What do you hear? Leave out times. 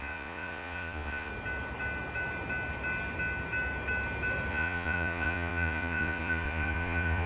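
Train locomotive on the main line.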